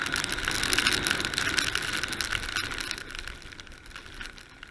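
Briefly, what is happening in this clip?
Mountain bike riding fast down a muddy dirt and gravel track: a steady rush of tyre and riding noise full of small knocks and rattles.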